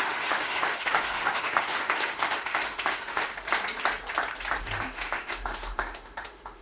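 Concert audience applauding. The clapping thins out and dies away over the last couple of seconds.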